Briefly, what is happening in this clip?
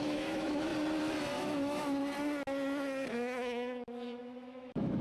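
Rally cars at full throttle on a gravel stage, one after another. The engine note climbs, drops sharply at each gear change and climbs again.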